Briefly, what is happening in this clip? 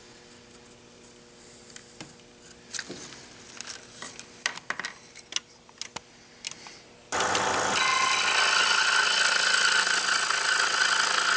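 A pencil scratches and taps faintly while tracing a template onto a wooden block.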